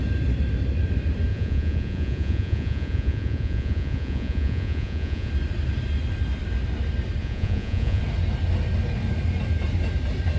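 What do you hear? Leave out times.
Canadian National double-stack container train cars rolling past on the rails.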